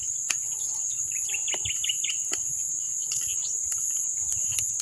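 Steady, high-pitched insect chorus, with a quick run of short bird chirps about one and a half to two seconds in and scattered light clicks.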